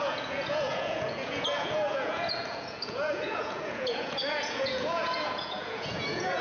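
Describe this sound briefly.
Basketball bouncing and being dribbled on a gym floor, with a stream of unclear voices from players and spectators, all echoing in a large hall.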